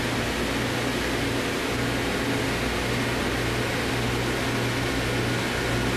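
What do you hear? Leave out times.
Steady whir of cooling fans and air handling in a running FM transmitter room, with a constant low electrical hum underneath and a faint thin high whine.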